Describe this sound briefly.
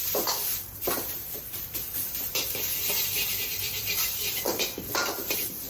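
A metal ladle knocking and scraping in a carbon-steel wok as egg and rice are stir-fried over a gas wok burner, with sizzling.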